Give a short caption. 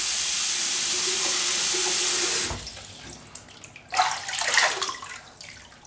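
Two sharp knocks.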